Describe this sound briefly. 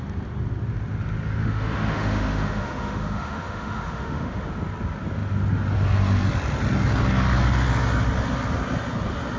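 Road traffic heard from a moving bicycle.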